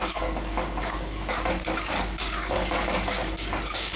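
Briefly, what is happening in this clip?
Metal spatula scraping and tapping around a metal wok, stirring a thick onion-tomato spice paste that sizzles as it fries down.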